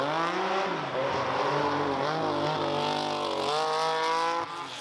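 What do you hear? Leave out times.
Porsche 911 SC rally car's air-cooled flat-six, revved hard again and again, its pitch climbing and falling through gear changes and throttle lifts. At times there is tyre squeal as the car slides.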